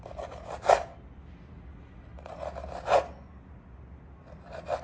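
Kitchen knife slicing bell pepper on a cutting board: three slow cuts, each a rasping stroke that ends in a knock of the blade on the board.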